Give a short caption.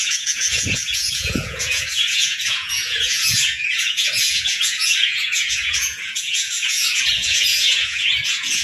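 A flock of budgerigars chattering and chirping all together in a dense, continuous warble, with occasional soft low thumps among it.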